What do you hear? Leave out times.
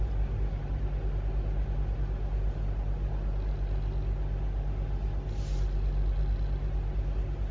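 Steady low hum and rumble of a running machine, unchanging throughout.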